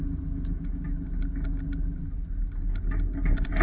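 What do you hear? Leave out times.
Truck towing a trailer with a car on it, rolling slowly across a rough gravel yard.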